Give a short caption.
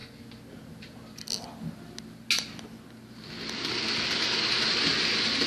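A Bachmann Thomas model train's electric motor and wheels running on the track as a steady high whir.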